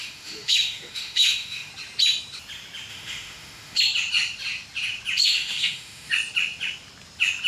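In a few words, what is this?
songbird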